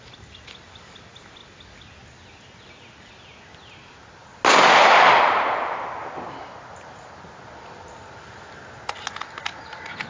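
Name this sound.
pistol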